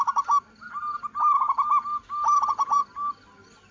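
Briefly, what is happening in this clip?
Zebra dove (perkutut) cooing.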